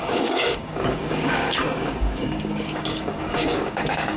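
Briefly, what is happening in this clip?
Mukbang-style eating: a fork and wooden spoon clink and scrape against a glass bowl as noodles are gathered, with scattered small clicks.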